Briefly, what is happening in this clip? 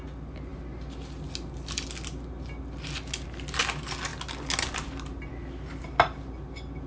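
Metal serving tongs and a fork scraping and clinking against a baking dish as pieces of baked breaded chicken are lifted out.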